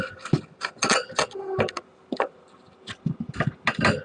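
Kittens jumping and pouncing around a cat tree and on the floor: a quick, irregular run of knocks, thumps and clicks from paws and claws, loudest right at the start and about a second in.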